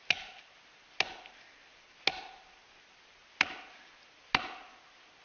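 Six sharp chopping blows into frozen yellow cedar, about one a second, each with a short ring.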